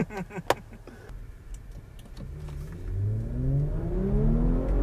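Men laughing briefly, then the Audi S5's turbocharged V6 accelerating hard, heard from inside the cabin, its pitch climbing steadily and getting louder over the last three seconds.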